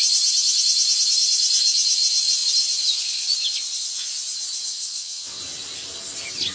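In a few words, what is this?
insects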